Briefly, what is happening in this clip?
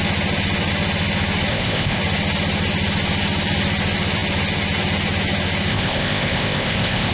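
Band sawmill running steadily with its blade sawing lengthwise through a log: a constant low machine hum with a hiss from the cut.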